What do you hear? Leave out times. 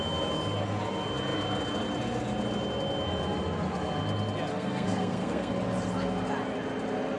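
Soundtrack of a video-monitor art installation played through its ring of screens, each running the same film out of step: a dense, steady mix of muffled voices and noise.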